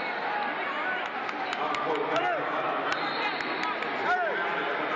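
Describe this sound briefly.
Coaches and spectators shouting over the hubbub of a big arena crowd during a youth wrestling match, with scattered short knocks.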